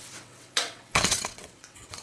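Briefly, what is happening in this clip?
A few short knocks and clatters, spaced irregularly.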